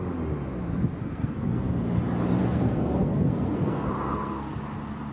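An engine passing by: a steady drone whose pitch slides up and down, growing louder to about two seconds in, then fading away.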